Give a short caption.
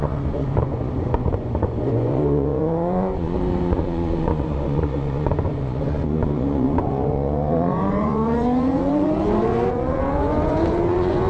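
Motorcycle engine under way, its pitch rising in a couple of short pulls.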